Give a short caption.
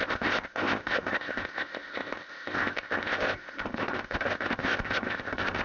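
Gutter vacuum sucking moss and debris out of a roof gutter through a pole-mounted nozzle: a loud, steady rush with a high whistling tone and a crackling clatter of debris.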